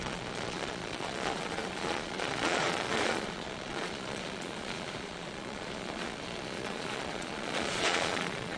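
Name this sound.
rain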